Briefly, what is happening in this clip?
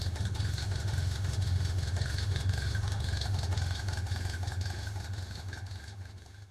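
Carburetted Saab 900's four-cylinder engine running steadily through a homemade twin-pipe 'shotgun' exhaust with the last muffler removed, giving a deep, open exhaust note.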